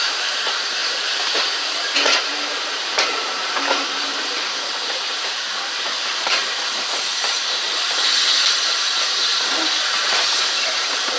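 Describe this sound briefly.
Steam-hauled train running slowly, heard from an open carriage window.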